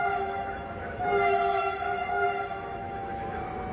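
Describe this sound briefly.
INKA CC 300 diesel-hydraulic locomotive sounding its multi-tone horn as it approaches: about six long blasts.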